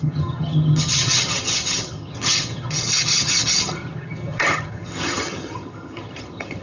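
Small stiff hand brush scrubbing a concrete floor in short bursts of quick back-and-forth strokes, with one sharp knock about four and a half seconds in.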